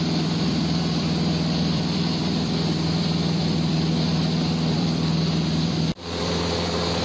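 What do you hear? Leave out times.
Single-engine light aircraft's piston engine and propeller running at takeoff power, heard from inside the cabin.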